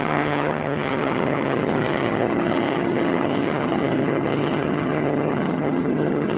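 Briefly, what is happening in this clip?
Four Blue Angels F/A-18 Hornets flying overhead in tight diamond formation, giving a steady, loud rush of jet engine noise.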